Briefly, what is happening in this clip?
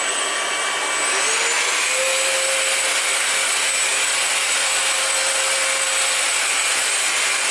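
Two cordless stick vacuums, a Tineco A10 Essentials and a Kenmore, running together on maximum power.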